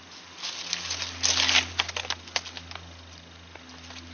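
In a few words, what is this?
dry leaves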